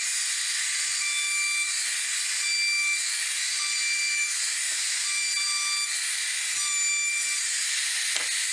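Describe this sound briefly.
Compact trim router running at high speed and cutting into a plywood block: a high-pitched whine with a regular pulsing.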